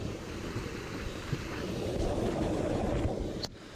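Rushing river water with wind buffeting the microphone; the noise drops about three and a half seconds in, with a sharp click just after.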